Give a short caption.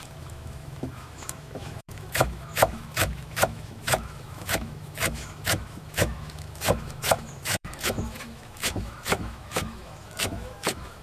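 Kitchen knife chopping vegetables on a wooden chopping board.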